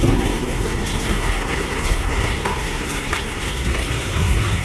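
Jets of a ground-level plaza fountain shooting up and splashing down onto wet paving stones: a steady rush of falling water.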